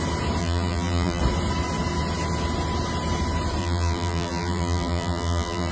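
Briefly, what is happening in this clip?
Helicopter running steadily, heard from beside its open door: an even engine and rotor drone with a thin steady high tone over it.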